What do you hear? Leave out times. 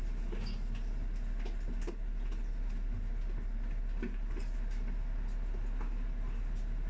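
Loud, steady low rumble of city road traffic with idling red double-decker buses, broken by a few light clicks.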